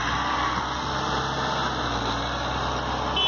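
A tractor engine running steadily. A brief high-pitched beep sounds near the end.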